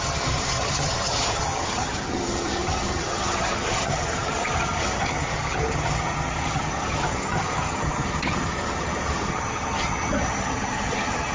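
Oiled mooli paratha sizzling steadily on a tawa, with light clicks and scrapes of metal tongs against the pan and one sharper click about two-thirds of the way through.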